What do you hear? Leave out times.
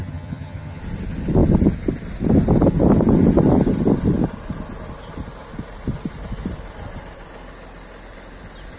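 Wind buffeting the microphone in irregular gusts.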